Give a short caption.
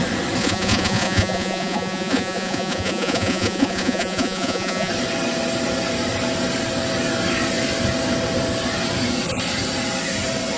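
Model jet turbine running.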